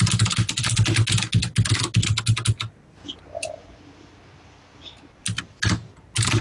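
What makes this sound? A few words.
computer keyboard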